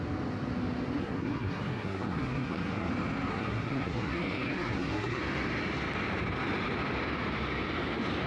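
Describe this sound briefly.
Munich U-Bahn train moving through the underground station: a steady rumble of its motors and steel wheels on the rails.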